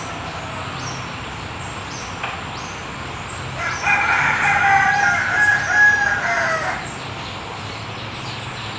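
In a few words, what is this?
rooster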